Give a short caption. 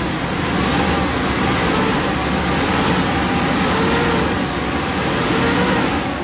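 Hyundai Porter II's common-rail diesel engine revved up and down several times, its pitch rising and falling.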